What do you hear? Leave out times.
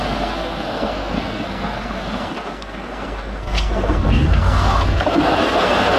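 Water splashing and churning as farmed salmon thrash at the surface of a feeding pen.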